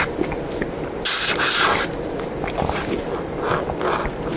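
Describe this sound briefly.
Close-miked eating: chewing a toasted sandwich, with small wet mouth clicks. Several short, noisy sucking sips through a plastic straw from an iced blended drink are the loudest sounds.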